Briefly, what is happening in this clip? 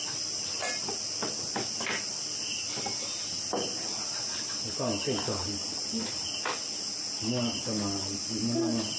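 Night insects, crickets, chirping in a steady high-pitched chorus, with a fainter chirp repeating at an even pace. A few sharp clinks of spoons on bowls come through over it.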